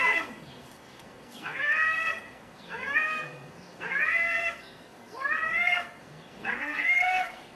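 Cats in a face-off yowling: a string of about seven drawn-out yowls, each rising and then falling in pitch, roughly one a second. These are the threat calls of a standoff between two cats.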